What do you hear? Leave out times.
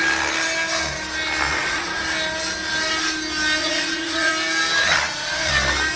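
Radio-controlled model aircraft's O.S. 50 glow engine running at high revs in aerobatic flight, a steady whine whose pitch dips briefly a few times as the throttle is worked.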